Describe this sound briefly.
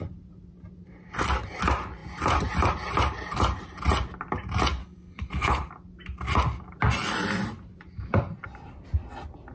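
Chef's knife dicing raw carrots on a wooden cutting board.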